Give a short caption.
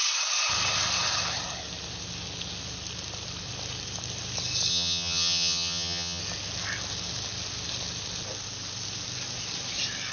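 Jang-tteok pancake batter frying in a generous layer of hot cooking oil in a stainless pan. There are a few light clicks first.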